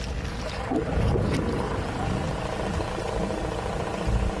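Boat engine running steadily while the boat crosses choppy water, with gusty wind rumbling on the microphone.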